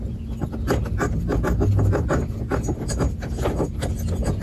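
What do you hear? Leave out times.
Irregular small clicks and light metallic rattles of hand tools on an RC buggy's front end, as a hex driver and nut driver work the screws of an aluminium shock tower and shocks.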